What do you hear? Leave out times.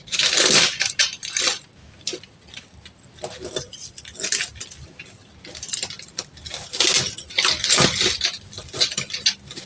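Tangled costume jewellery (metal chains, pendants and beads) jangling and clinking as hands sort through a pile of it, in irregular spells with short pauses between.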